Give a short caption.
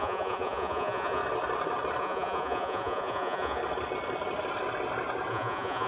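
Sound decoder in a 00 gauge model Class 37 diesel locomotive playing diesel engine sound, running steadily.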